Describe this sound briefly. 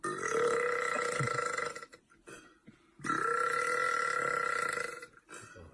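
A man belching long, drawn-out burps into a studio microphone.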